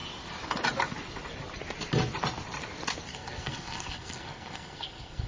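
A few scattered knocks and taps, the loudest a pair of knocks about two seconds in.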